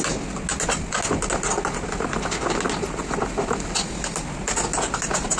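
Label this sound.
wrench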